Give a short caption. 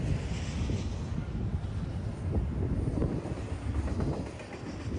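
Double-stack container cars of a Norfolk Southern intermodal freight train rolling past close by: a steady loud rumble and clatter of steel wheels on the rails.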